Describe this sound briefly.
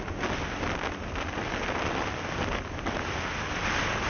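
Heavy wind rush over a helmet-mounted camera at riding speed, with an off-road vehicle's engine running steadily underneath.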